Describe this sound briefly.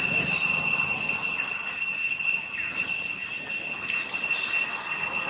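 Steady, high-pitched insect chorus droning without a break, with soft rustling of a plastic bag as a young macaque handles it.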